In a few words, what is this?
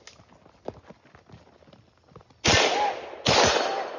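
gunshots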